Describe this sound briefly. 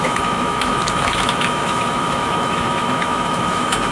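Typing on a Micronics MANIC KM330 wireless slim keyboard: irregular clicks from its low-profile keys, coming in bursts with short gaps.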